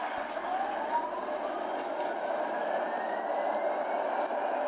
Sound effects > Vehicles
tram accelerating1
field-recording, track, tram